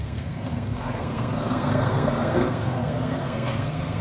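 Battered eggplant slices sizzling as they deep-fry in hot oil, over a steady low hum.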